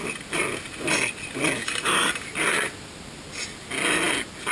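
Coton de Tulear puppy play-growling and yapping in short bursts, about two a second, with a sharp, louder snap near the end.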